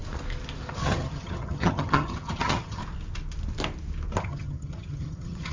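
Irregular scrapes and knocks of shoes and hands on rock and loose stones as a person climbs a cave wall, over a steady low rumble.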